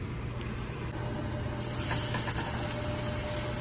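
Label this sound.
frying oil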